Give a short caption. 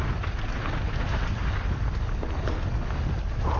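Wind buffeting the microphone of a camera on a mountain bike riding a dirt trail, a steady low rumble with scattered knocks and rattles from the tyres and bike over the ground.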